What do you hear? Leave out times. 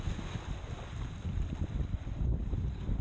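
Rushing water and heavy wind buffeting on the microphone of an action camera carried down a water slide by the rider, a steady gusty rush.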